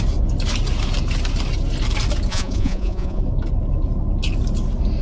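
Steady low hum of a car cabin, with a few soft clicks and rustles scattered through it.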